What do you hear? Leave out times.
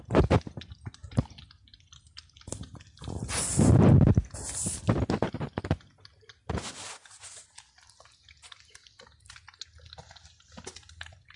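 Cats lapping and chewing wet food from a plastic tub: faint, scattered small wet clicks.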